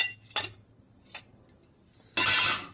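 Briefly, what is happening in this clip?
A 22-gauge stainless steel sheet striking a steel forging stake.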